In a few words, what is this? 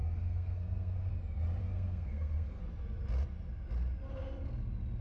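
diesel engine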